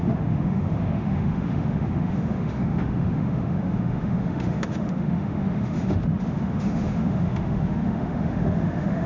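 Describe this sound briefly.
Steady low engine and road drone of a car heard from inside its cabin while it drives at low speed.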